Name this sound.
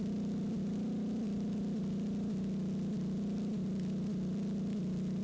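hum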